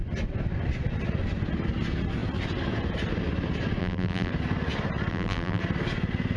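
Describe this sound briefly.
A large old Sulzer stationary diesel engine running steadily, its firing making an even, continuous rhythmic beat with a clatter of sharp ticks on top.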